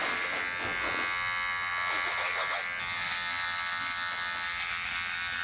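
Cordless hair trimmer buzzing steadily while trimming neck hair at the nape.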